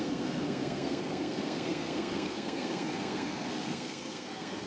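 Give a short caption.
Aircraft engine noise on an airport ramp: a loud, steady rush with faint whining tones in it.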